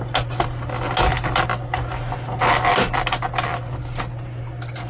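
Plastic parts of an inkjet printer's paper-pickup roller and gear assembly clicking and knocking as they are handled and pried at, in irregular clicks with the sharpest about three seconds in.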